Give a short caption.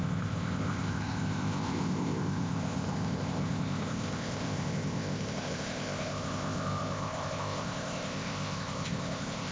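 Off-road truck engines working hard through deep mud, held at high revs with slow rises and dips in pitch.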